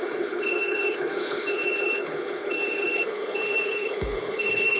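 RC tow truck's reversing beeper sounding while the truck backs up: five short, high, single-pitch beeps about once a second, over the model's steady running hum.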